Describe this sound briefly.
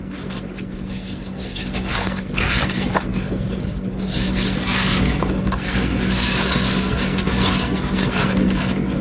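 Sheet of origami paper rustling and sliding under the hands as it is folded and creased, on and off, over a faint steady low hum.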